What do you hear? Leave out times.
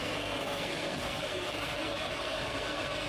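Battery-powered motorised roller blinds running together, a steady hum as three blinds roll up at once.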